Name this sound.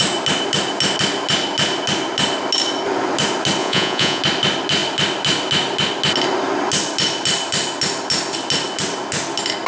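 hammer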